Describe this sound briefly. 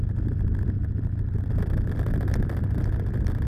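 Motorcycle running along at road speed, its engine mixed with wind rushing over the bike-mounted camera's microphone: a steady low rumble that slowly grows louder.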